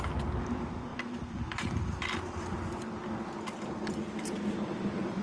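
Strap buckles and hardware of a sling backpack clicking and jingling as the bag is handled, a scattering of light sharp clicks over a low steady hum.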